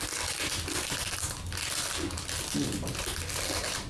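Plastic wrapper of a packet of peanut butter Oreo cookies crinkling and crackling as it is handled and opened, in irregular clusters with short pauses.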